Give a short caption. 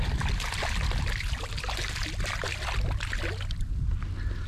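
Water splashing and trickling beside a kayak as a small redfish is brought in on the line, with scattered clicks and splashes over a steady low rumble.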